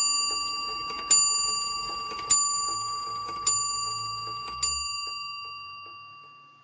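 A clock bell striking five times on the same note, about a second and a quarter apart, each stroke ringing on and overlapping the next. The last stroke fades out about two seconds later.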